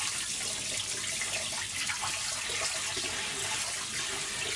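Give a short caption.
Kitchen tap running steadily into a stainless-steel sink as a herring is rinsed under it.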